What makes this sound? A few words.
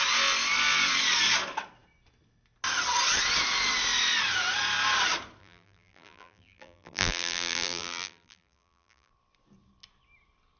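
circular saw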